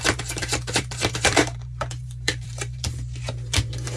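Tarot cards being shuffled by hand: a rapid run of small card clicks for about the first second and a half, then a few scattered single clicks as cards are drawn and laid down.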